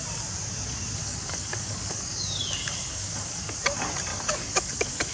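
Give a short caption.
Forest ambience with a steady high-pitched insect drone, under which a troop of long-tailed macaques makes a few soft clicks and shuffles.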